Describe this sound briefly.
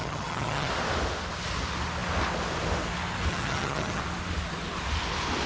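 Small ocean waves breaking and washing up the sand in repeated swells, with wind buffeting the microphone as a low rumble underneath.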